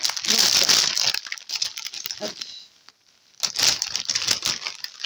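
Crinkly packaging being handled and rustled, in bursts that are loudest about half a second in, with a pause shortly past the middle before more rustling.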